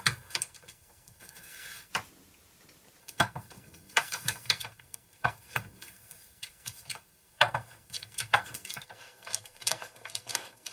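Screwdriver turning a large screw out of a wooden wheel hub: irregular clusters of sharp clicks and short scrapes of metal on wood, like typing.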